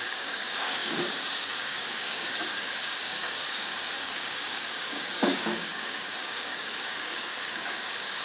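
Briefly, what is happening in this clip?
Chopped tomatoes sizzling as they go into hot oil with frying onions and spices in a frying pan.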